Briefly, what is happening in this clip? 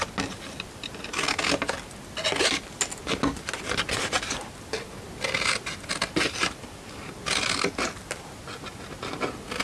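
Scissors cutting through cardstock in short runs of crisp snips, separated by brief pauses as the card is turned.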